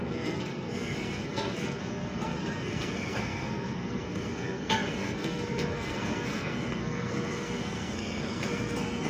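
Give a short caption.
Steady mechanical din of a metal workshop.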